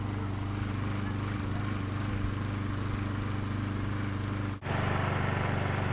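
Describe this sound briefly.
Walk-behind lawn mower engine running flat out with a loud, steady drone, fuelled on octane booster with more booster mixed into its oil.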